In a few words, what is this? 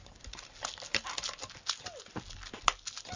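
cat scratching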